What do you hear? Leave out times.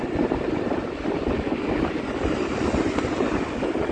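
Steady engine, tyre and wind noise heard from a vehicle moving along a road.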